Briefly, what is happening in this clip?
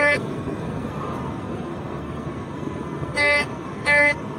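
Metal detector's audio signal sounding as its search coil sweeps over buried metal in beach sand.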